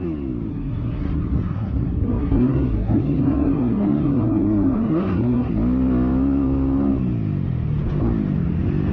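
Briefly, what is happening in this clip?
Four-stroke single-cylinder dirt bike engine heard close up from the rider, revving hard and dropping back over and over as the bike is ridden through the gears around the track.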